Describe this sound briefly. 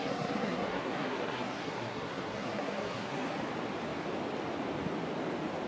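Steady wind noise on the microphone, with a few louder rushes that swell and fade.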